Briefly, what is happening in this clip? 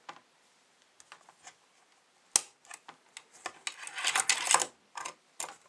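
A card collector's ring binder with plastic sleeve pages being handled: a few sharp clicks and knocks.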